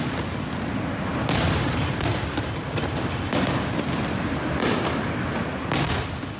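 Fireworks going off: about half a dozen sharp bangs over a steady low rumble of more distant bursts, the loudest about five and a half seconds in.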